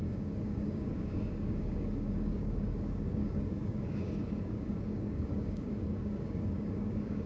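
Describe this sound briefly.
Steady engine and road rumble of a car driving, as picked up by a dashcam, with a constant low hum.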